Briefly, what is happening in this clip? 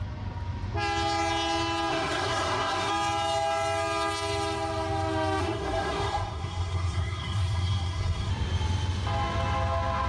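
Diesel freight locomotive's multi-chime air horn blowing the grade-crossing signal, long, long, short, long, with each blast sounding several notes at once. The long final blast runs over the rising low rumble of the locomotive passing close by.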